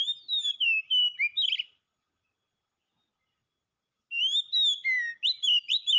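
Oriental magpie-robin singing: two bursts of varied, clear whistled phrases full of quick rising and falling slurs, separated by a pause of about two seconds.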